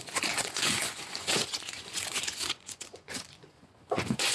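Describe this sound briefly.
Plastic shrink-wrap on a cardboard box being slit with a knife.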